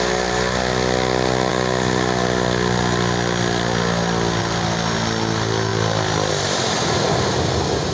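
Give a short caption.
Air Tractor turboprop aircraft taxiing past at close range: a steady propeller and engine drone with a high turbine whine above it.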